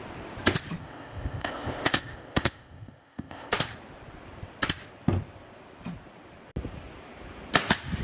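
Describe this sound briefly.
SOYI brad nailer firing nails into the joints of a wooden frame: a dozen or more sharp snapping shots at irregular intervals, some in quick pairs.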